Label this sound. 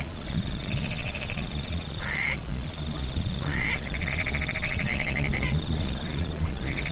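frogs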